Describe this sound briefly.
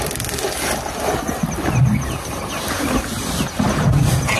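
Leaves and branches rustling and crackling as a young African elephant tears at a leafy bush with its trunk to feed.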